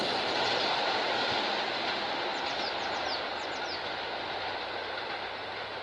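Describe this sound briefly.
A passenger electric multiple unit passes on electrified track.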